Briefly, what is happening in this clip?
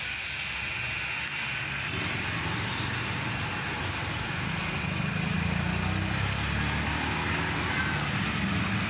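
Steady street traffic, with motor vehicles passing on the road.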